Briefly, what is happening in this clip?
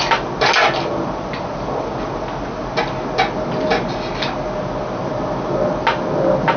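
Clicks and clacks of makeup compacts and cases being handled and snapped open or shut.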